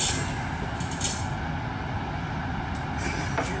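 A few short rustles and light clicks as a new mass airflow sensor is handled and fitted to the intake, over a steady low rumble of background noise.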